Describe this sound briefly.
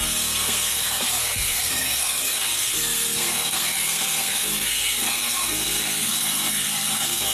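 Angle grinder with a cut-off disc cutting through a steel plate: a steady, high-pitched grinding rasp.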